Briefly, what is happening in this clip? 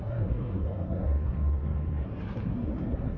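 Street ambience of traffic.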